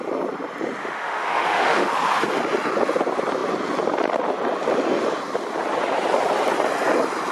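Boeing 777F freighter's twin GE90 jet engines running as the aircraft rolls out and slows on a wet runway, a steady rushing noise that builds about one to two seconds in, with wind buffeting the microphone.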